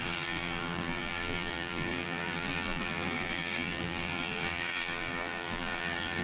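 Steam locomotive No 3 Twizell working a train as it approaches, its exhaust a steady rushing sound that swells and fades.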